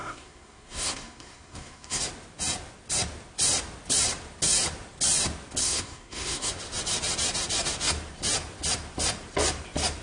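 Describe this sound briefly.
Hand sanding along the oak edges of a wooden tray with sandpaper, in rhythmic back-and-forth rasping strokes.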